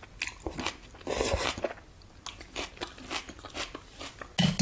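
Close-miked eating sounds: slurping soupy ramen noodles, then chewing with wet mouth clicks and smacks. A louder, short burst comes near the end.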